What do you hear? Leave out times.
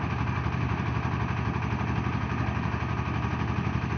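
Engine of a one-bag concrete mixer with a lift attachment, running steadily as it drives the hoist that carries the bucket up the mast.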